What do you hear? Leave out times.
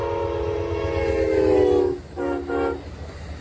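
Passenger train horn.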